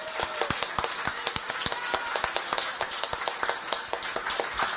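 Audience applauding: many hands clapping together in a dense, irregular patter, in praise after a closing call to give praise.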